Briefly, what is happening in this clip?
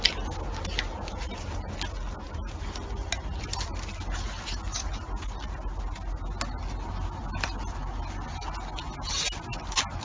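Scattered small clicks, clinks and rustles of the Max Vest II harness's nylon webbing straps being tugged and adjusted through their metal buckles and clips, over a faint low rumble.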